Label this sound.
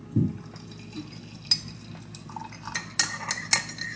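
spoon stirring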